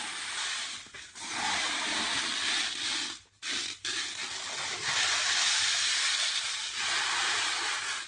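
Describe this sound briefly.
Blue stretch film being pulled off a hand roll and stretched around a pallet of cardboard boxes: a loud, hissing crackle of the film unwinding, broken by several short pauses.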